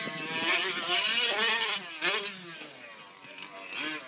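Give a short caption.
Small two-stroke gas engine of a 1/5-scale RC short course truck racing around a dirt track, revving up and easing off again and again with the throttle.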